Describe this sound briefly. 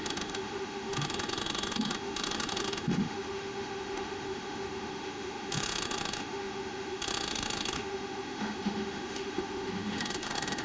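Brass movement of a vintage West German Gruber mechanical alarm clock being wound by its key: about seven short bursts of fast ratchet clicking.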